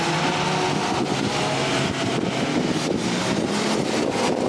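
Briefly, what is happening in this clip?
Sport motorcycle engines racing on a circuit, their pitch rising and falling as the riders accelerate, shift and brake through the corners.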